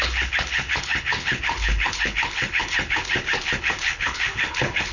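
Nepfaivy USB-rechargeable plush clownfish cat toy running: its small electric motor flaps the tail in a rapid, even clicking rhythm, about eight strokes a second, with the motor plainly audible.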